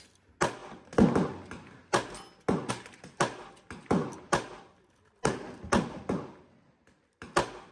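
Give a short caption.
Gunshots from other shooters along the firing line.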